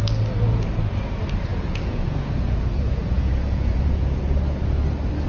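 Steady low outdoor rumble on the microphone, with a few sharp knocks at the start and about two seconds in, which are typical of a futsal ball being kicked, and faint distant shouts of players.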